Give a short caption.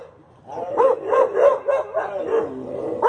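Chickens squawking in alarm and a young pit bull terrier barking as it chases them.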